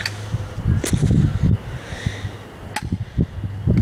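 Airsoft pistol firing three sharp shots: one near the start, one about a second in and the loudest about three seconds in. A low rumble runs between the first two shots.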